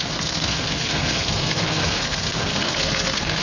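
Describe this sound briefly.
Wooden wall framing and roof trusses of a small building burning in open flames: a steady, dense crackling of the fire.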